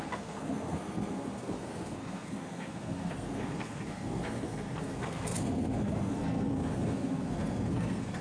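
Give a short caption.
Long rolling thunder from a thunderstorm, over steady rain.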